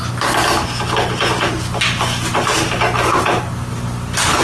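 Irregular plastic clicks and knocks as a child's hands turn a large plastic bolt in the plastic side panel of a toddler slide. A steady low hum runs underneath.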